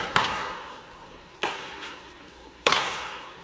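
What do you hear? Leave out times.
Prop swords clashing in a choreographed stage sword fight.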